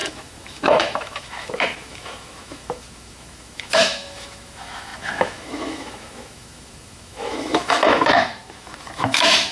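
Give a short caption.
A series of irregular metal clicks and knocks as locking C-clamps are handled, set and snapped shut on a wooden press board clamping a glued leather belt joint.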